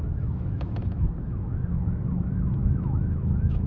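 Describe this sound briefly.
Wind rumbling on the microphone over open water, with small knocks.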